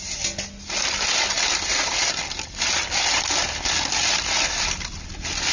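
Hard-boiled eggs jostled in an aluminium pot, their shells crackling and cracking as they knock together, in irregular bursts starting about half a second in.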